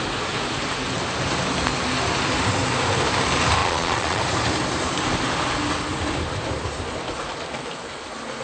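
Model train running round the layout: the motor and wheels on the rails make a steady rumble that grows as the train passes close, loudest about four seconds in, then fades as it runs away round the curve.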